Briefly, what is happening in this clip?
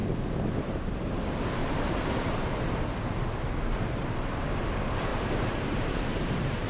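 Ocean surf breaking and washing up the sand, mixed with strong wind buffeting the microphone.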